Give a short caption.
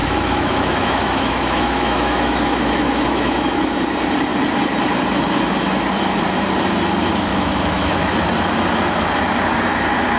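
Detroit Diesel Series 60 12.7-litre inline-six turbo diesel running on a test stand, a loud steady run.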